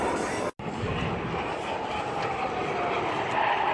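Jet engines of a formation of military display jets passing, a loud steady roar with a slowly falling whine in it. The sound cuts out for an instant just under a second in.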